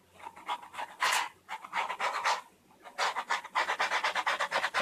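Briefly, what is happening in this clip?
Coarse sandpaper rubbed by hand in quick back-and-forth strokes around the inside edge of an EVA foam piece, smoothing the rough knife-cut surface.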